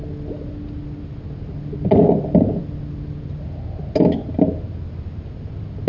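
Litter picked from the mud being dropped into a plastic tub: three sharp knocks about two seconds apart, each followed by a second, lighter one, the first the loudest.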